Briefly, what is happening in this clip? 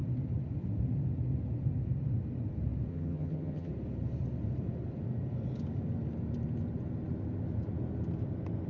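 Steady low rumble of a car's engine and tyres heard from inside the cabin while cruising at highway speed.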